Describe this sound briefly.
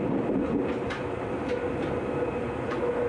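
Seibu 2000-series electric train heard from inside the car, its traction motors whining in several tones that slide steadily down in pitch as it slows, with wheels clicking over rail joints.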